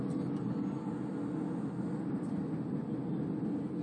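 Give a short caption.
Steady engine and road noise of a car driving along a highway, heard from inside the cabin.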